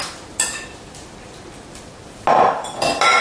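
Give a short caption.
Kitchenware clattering on a wooden table: a couple of light taps.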